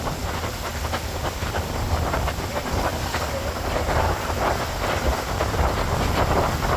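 Strong wind buffeting the microphone over a steady engine rumble and the rush of choppy water around the boat.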